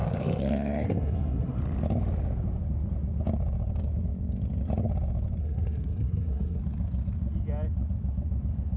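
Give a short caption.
Cruiser motorcycle engine running under way, heard from on the bike, its pitch rising and falling a few times as it pulls.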